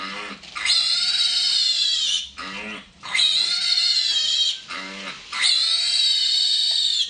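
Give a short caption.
Piglet screaming in distress while held up by its hind legs and injected.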